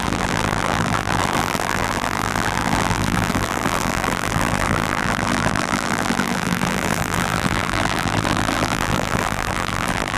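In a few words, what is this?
traffic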